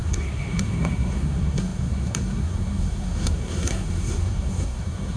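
Fine nib of a Calligraphy 048 fountain pen scratching and ticking on paper as letters are written by hand, with a sharper tick just before two and a half seconds in, over a low steady hum.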